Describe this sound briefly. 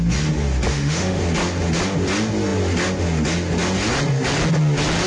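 Skoda Felicia 1.3 MPI four-cylinder petrol engine being revved over and over, its pitch rising and falling with each rev.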